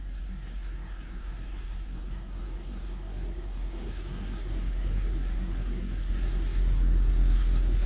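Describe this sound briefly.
A motor vehicle on the wet road approaching and growing steadily louder.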